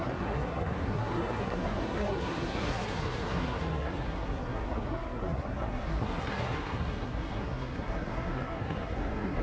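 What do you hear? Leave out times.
Shallow surf washing up over the sand around the microphone, with heavy wind noise.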